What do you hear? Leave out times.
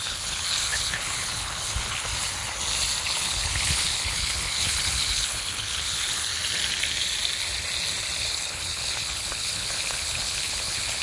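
Pork belly sizzling in its fat on a cast-iron pot-lid griddle over a wood fire.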